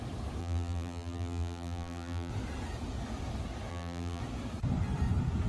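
Steady rushing roar of a large waterfall, stepping up suddenly in loudness near the end.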